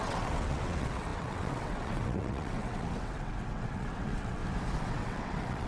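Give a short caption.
Steady road and wind noise of a car driving at freeway speed, heard from inside the cabin.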